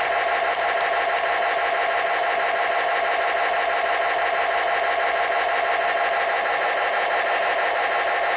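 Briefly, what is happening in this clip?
Electric motor and gearbox of a G-scale USA Trains Docksider model locomotive running with its wheels turning on roller stands: a steady whine with a rapid mechanical buzz.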